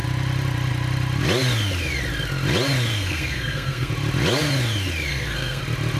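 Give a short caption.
A 2018 Triumph Street Triple RS's 765 cc inline-three engine through an Arrow slip-on exhaust. First it is ridden, with an upshift or two and a long pull under way.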